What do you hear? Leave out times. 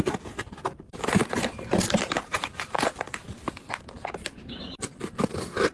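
Unboxing by hand: a cardboard box is cut open and its flaps pulled back, and plastic pet food pouches and bags crinkle as they are lifted out. The sound comes in irregular bursts of rustling, scraping and tearing.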